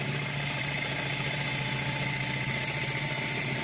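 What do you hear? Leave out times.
Handheld electric mixer running steadily at speed, its twin beaters whipping cream in a stainless steel bowl, at the early stage where the cream has only begun to foam.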